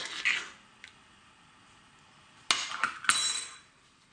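A metal spoon stirring and scraping in a cast-iron pot of tomato juice, then two sharp clinks about three seconds in, the second with a brief high ring.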